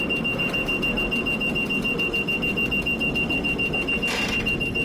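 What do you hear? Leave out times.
A 1960 Bern Standard tram running along the track, heard from the driver's cab.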